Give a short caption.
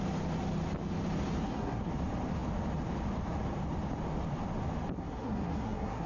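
Corvette LS3 V8 swapped into a Land Rover Defender, heard from inside the cab while driving.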